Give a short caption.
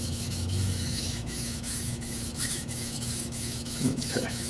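Tojiro Shirogami (white steel No. 2) petty knife blade scraped back and forth flat on a wet Shapton Pro whetstone in a steady run of quick rasping strokes, thinning the grind behind the edge.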